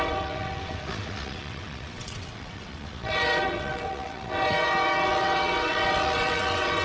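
Air horn of a Norfolk Southern GE Dash 9-44CW diesel locomotive sounding three blasts: two shorter ones, then a long one from about halfway in. Under them is a steady low rumble from the approaching train.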